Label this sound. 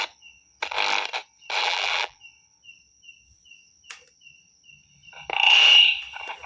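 radio static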